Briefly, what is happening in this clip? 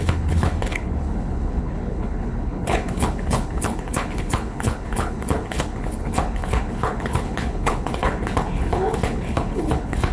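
A deck of tarot cards being shuffled by hand.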